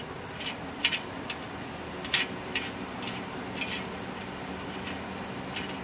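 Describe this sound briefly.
Irregular sharp metal clicks and clinks of a wheel nut wrench and steel wheel nuts as the nuts are loosened and spun off a car wheel.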